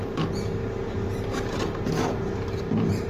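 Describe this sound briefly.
A TV circuit board and its attached wires being handled and turned over.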